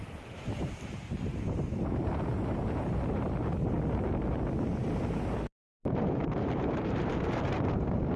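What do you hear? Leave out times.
Strong wind buffeting a phone's microphone.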